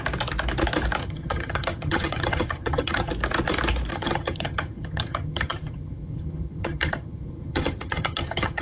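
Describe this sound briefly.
Fast typing on a pink Ajazz wireless keyboard with round typewriter-style keycaps: a quick, steady stream of key clicks.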